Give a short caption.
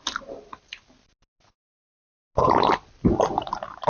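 A person sipping and swallowing a drink from a mug.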